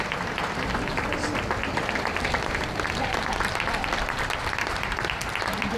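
Audience applauding, the separate hand claps distinct and coming several a second throughout.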